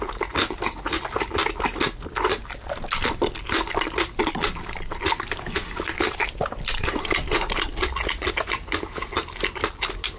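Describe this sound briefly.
Close-miked eating: crunchy fried food being bitten and chewed.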